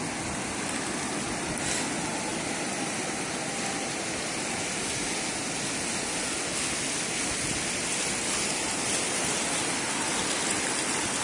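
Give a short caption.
Small sea waves washing and swirling over rocks in shallow water, a steady rushing with no pauses.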